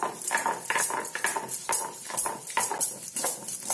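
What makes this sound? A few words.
grinding stone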